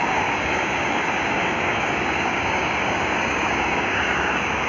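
Water spilling over a low weir, a steady rushing noise.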